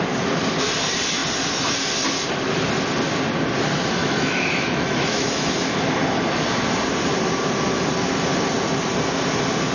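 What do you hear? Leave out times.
Multi-tasking CNC lathe running through its cycle.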